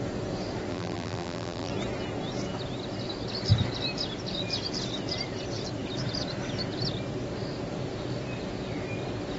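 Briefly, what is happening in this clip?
Lions growling while mating.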